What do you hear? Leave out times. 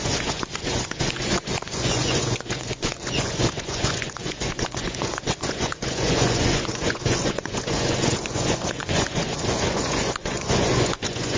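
Riding a motorcycle on wet roads in light rain: wind rushing and crackling over the handlebar camera's microphone.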